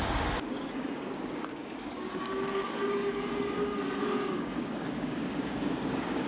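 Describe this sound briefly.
Steam locomotive whistles.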